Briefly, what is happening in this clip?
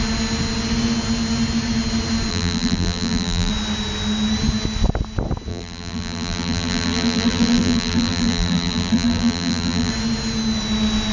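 Tricopter's three motors and propellers running with a steady whine.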